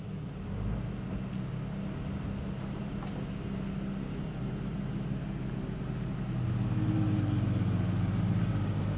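Novitec-tuned Ferrari F12 N-Largo's 6.3-litre V12 idling with a steady, deep note, growing a little louder from about six and a half seconds in.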